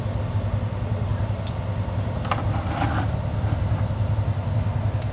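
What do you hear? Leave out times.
A steady low mechanical hum, with a handful of sharp clicks and brief handling noise from work on the outboard's lower unit as the gear case's top and bottom screws are refitted after filling with gear lube.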